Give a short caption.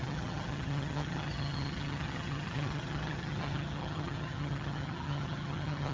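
Street traffic: a steady low rumble of vehicle engines running nearby.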